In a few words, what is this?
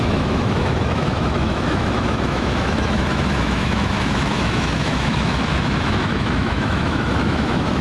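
freight train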